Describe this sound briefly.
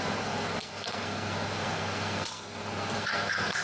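Light clicks and scrapes of a screwdriver working the Phillips terminal screw on a spa blower motor's brush bracket, over a steady low hum.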